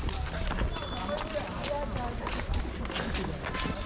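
Footsteps on a path strewn with dry leaves, irregular scuffs and crackles while walking, with faint voices in the background.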